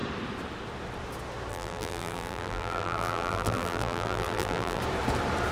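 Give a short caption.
Thuds of bodies and feet hitting a padded mat as aikido partners throw and take falls.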